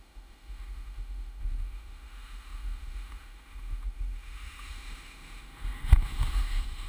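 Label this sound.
skiing wind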